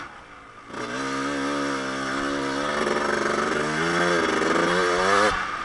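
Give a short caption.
A 1988 Honda TRX250R ATV's new 250 cc two-stroke single-cylinder engine being ridden hard, its revs climbing and falling again and again.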